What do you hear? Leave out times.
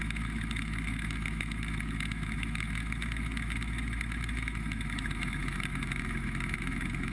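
BBV2+2 hovercraft's engine and fan running steadily while the craft is under way, a constant loud drone with no change in pace.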